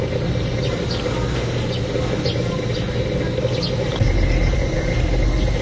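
Outdoor ambience: a steady low background hum with faint, short, high chirps scattered through it. From about four seconds in, a louder low rumble joins.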